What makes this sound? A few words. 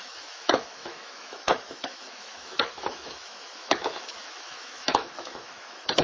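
knock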